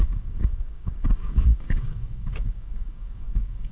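Irregular dull thumps and a few clicks from handling and moving about inside the truck cab, over a steady low hum.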